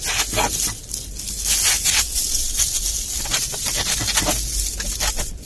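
Kitchen knife slicing cooked chicken into strips on a plastic cutting board, an irregular run of short cuts and knocks of the blade on the board, about two a second, stopping shortly before the end.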